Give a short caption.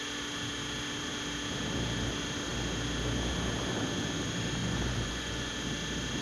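Radio-controlled helicopter's motor and rotor heard from a camera mounted on it: a steady high whine over a rushing noise.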